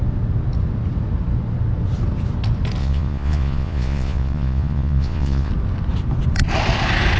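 Low wind rumble on the microphone, with a scattering of sharp clicks and knocks as a Cleary Scout 26 kids' mountain bike rolls down concrete steps. Near the end comes a brief rustling hiss as the camera is handled.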